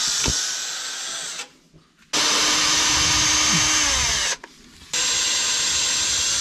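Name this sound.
cordless drill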